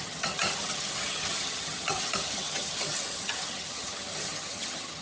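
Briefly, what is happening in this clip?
Chicken pieces with dried red chillies frying with a steady sizzle in a stainless-steel pan on a gas stove, with frequent clicks and scrapes of spoons stirring against the metal pan and pot.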